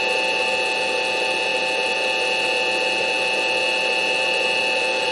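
Steady electric motor hum from a small benchtop mill, with several constant high whining tones and no cutting or changes in speed.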